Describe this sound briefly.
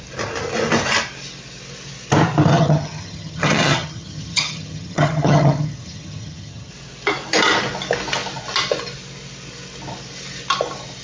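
Kitchen clatter of containers, lids and a wooden spoon being handled at the stove.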